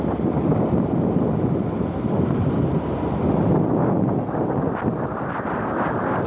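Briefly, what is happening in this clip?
Wind buffeting the phone's microphone in the open cargo bed of a moving pickup truck, over the truck's running and road noise; the rushing swells and dips.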